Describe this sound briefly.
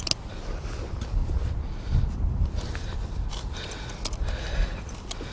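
Small metal clicks and clinks of pliers working a hook out of a musky's mouth, over a steady low wind rumble on the microphone.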